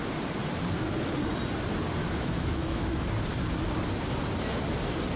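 Steady rush of white water tumbling through a river rapids ride's channel.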